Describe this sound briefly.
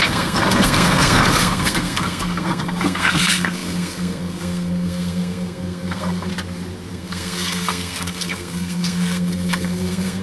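Cable car running: a steady mechanical hum with frequent short clicks and rattles.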